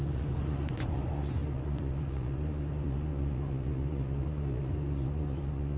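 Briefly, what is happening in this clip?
Cabin noise on the lower deck of an Alexander Dennis hybrid double-decker bus: a steady low drone from the drivetrain and road.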